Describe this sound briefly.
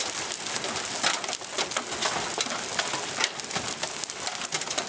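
Small hail, up to half an inch across, falling steadily with rain: a dense, unbroken clatter of countless small impacts on the ground, the car and the leaves, strongest in the upper range.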